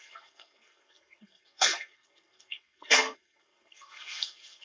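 Two brief loud bursts about a second apart, then a spoon stirring and scraping through thick chicken curry in the pan.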